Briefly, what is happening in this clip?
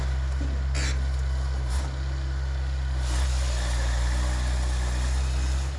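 Dyna SC-16 firewood processor running, its engine holding a steady low drone.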